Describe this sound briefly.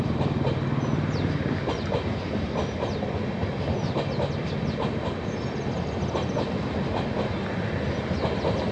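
Indian Railways LHB passenger coaches passing at speed, the wheels clattering in dense rapid clicks over a steady rumble.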